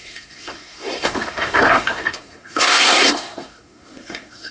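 Metal clanking and scraping as a freshly bent steel repair panel is handled at a hand-operated sheet-metal folder, with a louder metallic rattle about three seconds in and a few light clicks near the end.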